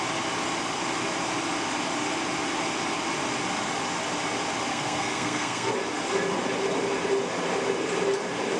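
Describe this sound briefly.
Metal shaper running steadily.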